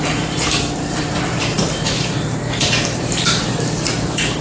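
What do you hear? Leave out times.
Wet eating sounds: hands squishing dal-soaked rice on steel plates, with chewing and lip smacks, as short irregular wet clicks over a steady low hum.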